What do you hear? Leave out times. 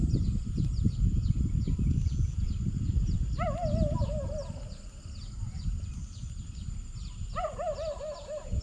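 Wild animal calls in the open.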